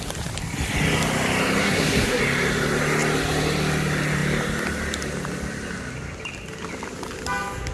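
A motor vehicle passing: a steady engine hum with tyre noise that swells about a second in and fades away over the next few seconds. A short high call near the end.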